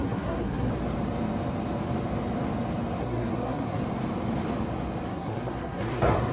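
Selmi tempering machine's refrigeration compressor and condenser fan running with a steady hum. The compressor has just kicked on and is working, its discharge line running hot. A brief rustle or scrape comes about five and a half seconds in.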